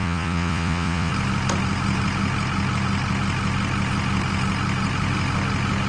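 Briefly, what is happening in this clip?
Pickup truck engine idling steadily.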